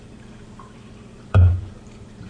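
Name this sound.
soda can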